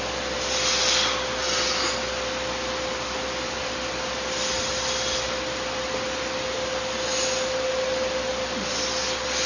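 A steady single-pitched tone holds through, over a constant hiss, with several short breathy puffs of air now and then.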